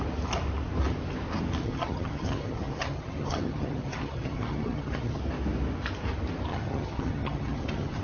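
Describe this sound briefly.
Close-miked mouth sounds of a person eating with his hands: steady chewing with irregular crisp crunches and wet clicks as raw long green chili and rice are bitten and chewed.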